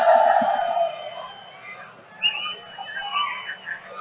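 The echo of a man's shouted voice over the rally loudspeakers dies away in the first second. After that there are only faint, distant crowd voices and a brief thin high call about halfway through.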